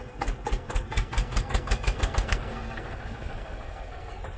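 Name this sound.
toy tractor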